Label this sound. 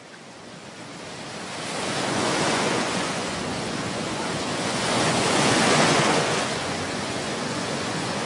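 ocean waves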